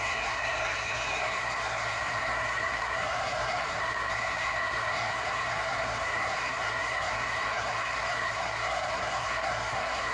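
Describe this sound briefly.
Lennox 90% gas furnace's draft inducer fan running with a steady whir and a faint hum.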